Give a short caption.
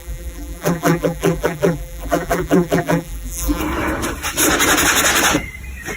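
Felting needle jabbing repeatedly through wool into a foam pad: bursts of quick, faint clicks. Between them come a few short stretches of soft rustling as tufts of wool fibre are handled and rubbed into place.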